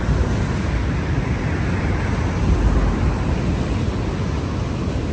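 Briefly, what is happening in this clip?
Steady rush of sea surf breaking on the shore, with wind buffeting the microphone.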